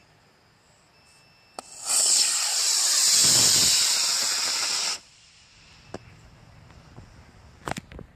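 Solid-fuel model rocket motor lighting with a click and burning for about three seconds as a loud, steady hiss that cuts off suddenly at burnout. A few sharp pops follow near the end.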